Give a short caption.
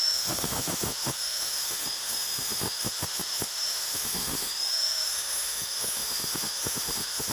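Angle grinder running with a high whine, its abrasive disc grinding the steel knife blade with a steady rasp.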